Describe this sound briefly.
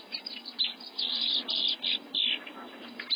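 Crane chicks peeping: faint short, high-pitched chirps that come in bunches, again and again.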